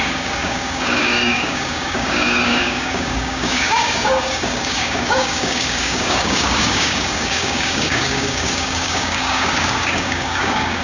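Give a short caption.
Milking parlour ambience: a steady machinery hum under a continuous rushing, water-like noise, with scattered clanks and knocks.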